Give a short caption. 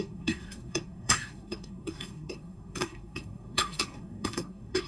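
A metal fork and spoon clinking and scraping on a ceramic plate and a plastic salsa tub, in scattered clicks and clatters.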